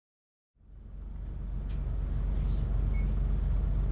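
1993 MAN NL 202 city bus's diesel engine running steadily with a deep drone, fading in about a second in.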